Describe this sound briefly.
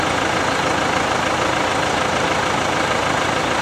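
Level crossing warning bells (two electric bells on an FS88 crossing) ringing continuously and evenly while the barriers are down, signalling that a train is approaching.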